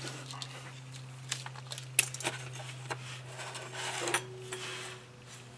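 Scattered light clicks and taps of a small circuit board and a plastic doorbell-push case being handled and fitted together, with a steady low hum underneath.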